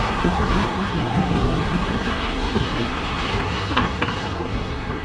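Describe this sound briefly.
Steam tank locomotive, the ex-GWR 0-6-2T, running light engine away.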